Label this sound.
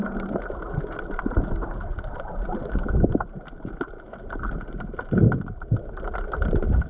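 water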